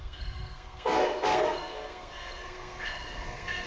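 Steam locomotive whistle sounding two short, loud blasts about a second in, the standard whistle signal to release brakes and proceed. Under it the standing locomotive puffs steadily, about every two-thirds of a second.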